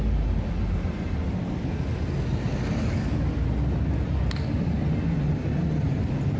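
City street ambience: a steady rumble of traffic, with a hiss that swells and fades about two and a half seconds in and a single sharp click a little after.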